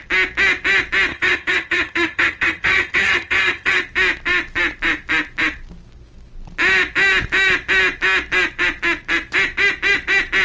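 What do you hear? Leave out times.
A hard rubber mallard duck call blown in the long call or greeting call, the call used to hail ducks still far off.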